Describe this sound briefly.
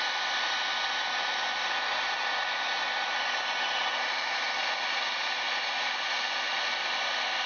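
Heat gun running steadily, its fan blowing hot air at close range onto a car's floor sound-deadening mat: an even rushing hiss with a faint steady whine.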